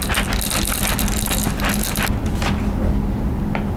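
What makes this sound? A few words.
coffee beans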